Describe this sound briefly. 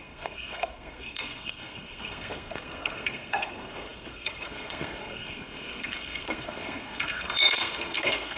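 Steel spanners and a ratchet clinking and knocking against the cast-iron engine head and manifold nuts, in scattered sharp strikes.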